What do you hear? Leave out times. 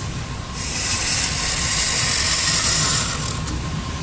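Black marker scratching along a planed oak board while tracing around a spoon template, in two long strokes.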